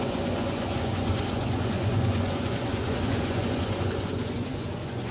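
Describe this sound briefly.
Electrolux top-load washing machine running in its spin cycle.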